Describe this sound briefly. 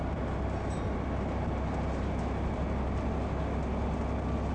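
Scania N94UD bus heard from inside the passenger saloon while under way: the engine and road rumble run steadily, with occasional sharp rattles and clicks from the interior fittings.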